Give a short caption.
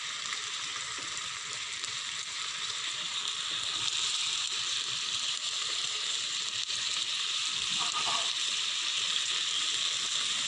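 Beef tapa sizzling and bubbling as it fries in its soy-sauce and vinegar marinade in a pan, stirred with a metal spatula.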